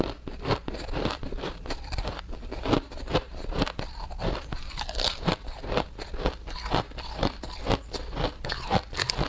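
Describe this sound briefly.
Ice being bitten and chewed.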